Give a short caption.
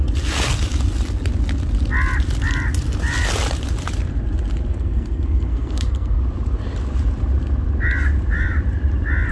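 A crow cawing in short series: two caws.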